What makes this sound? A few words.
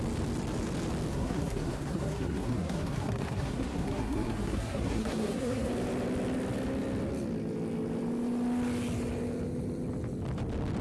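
motorcycle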